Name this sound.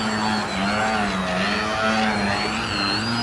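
RC plane motor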